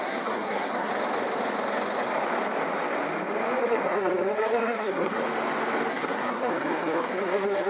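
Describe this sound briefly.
Karosa B941 articulated city bus's diesel engine running steadily.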